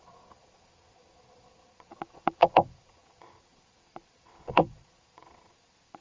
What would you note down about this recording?
Two firs are suffering with the wind. Crackling is recorded inside the tree, in a hole.